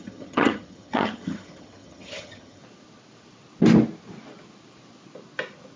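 A handful of separate knocks and clunks as the ISSC Mk22 rifle and tools are handled and bumped on a tabletop, the loudest about four seconds in.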